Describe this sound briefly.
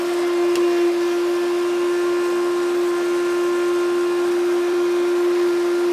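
Vintage Fantom Thunder vacuum cleaner running with a steady motor whine over a rush of air.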